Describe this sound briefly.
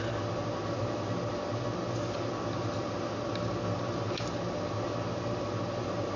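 Steady low mechanical hum, with three faint ticks spread through it.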